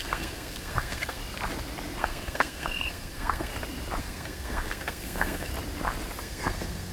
“Sunsetsound 2020, Levice” a soundwalk in four movements: September 5th & December 21st 2020. SCROLL DOWN FOR MORE INFOS - “Sunsetsound 2020, Levice” a soundwalk in four movements: second movement